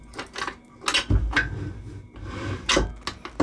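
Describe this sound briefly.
Irregular metallic clicks and knocks from the steel frame of a seated calf raise machine as the spring-loaded adjustment pin is turned clockwise until tight, taking the wobble out of the frame.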